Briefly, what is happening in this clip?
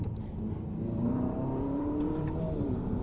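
Ferrari SF90 Stradale's engine heard from inside the cabin under acceleration.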